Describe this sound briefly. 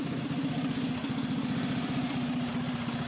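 Briggs & Stratton 5 hp single-cylinder flathead go-kart engine running steadily through an open header pipe on its first test run after a rebuild.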